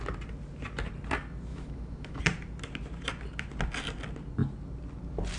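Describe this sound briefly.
Eating sounds.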